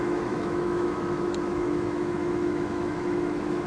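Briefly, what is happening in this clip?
Von Roll Mk III monorail train running, heard from inside the car: a steady electric whine over rumbling running noise.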